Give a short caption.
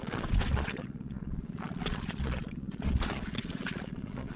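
A small motor running steadily, with water sloshing and splashing in irregular surges over it.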